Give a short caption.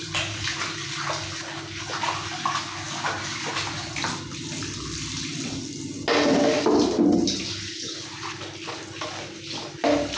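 Kitchen tap running into a stainless steel sink while a wok-style pan is scrubbed and rinsed, with several metal clanks of the pan against the sink.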